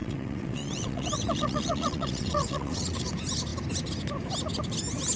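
Wood ducks calling: thin rising whistles, joined from about a second in by a fast run of short, repeated calls.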